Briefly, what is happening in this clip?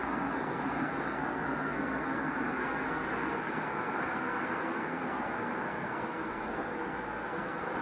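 Electric locomotive running at a distance, a steady hum over rumbling noise that fades slightly as it moves away.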